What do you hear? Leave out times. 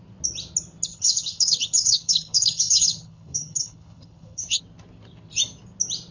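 Saffron finch singing.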